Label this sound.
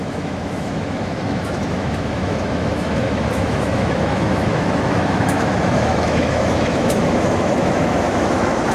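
train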